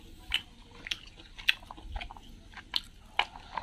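A man chewing a mouthful of rice and curry close to the microphone, with wet mouth smacks about twice a second.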